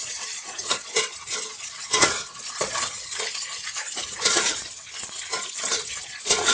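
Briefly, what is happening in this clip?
A utensil stirring and scraping in a pan of frying pork, with frequent irregular clatter against the pan over a steady sizzle.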